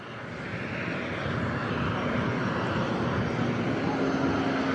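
Jet airliner's engines running as it taxis, a steady rushing noise that swells over the first second or so. A steady low hum joins about four seconds in.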